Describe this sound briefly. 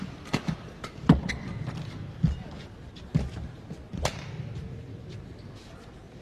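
Badminton rally.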